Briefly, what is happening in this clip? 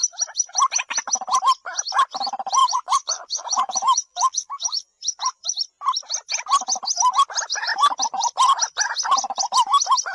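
White-breasted waterhen chicks calling for the parent.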